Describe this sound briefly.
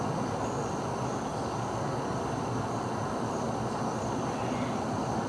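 Crickets chirring steadily, a thin high trill over a constant low background hiss.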